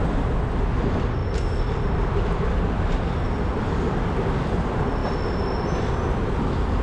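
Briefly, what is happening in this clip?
Road traffic noise heard from a moving bicycle: a steady rush of wind and tyre noise on the camera microphone mixed with the engines of cars, buses and lorries.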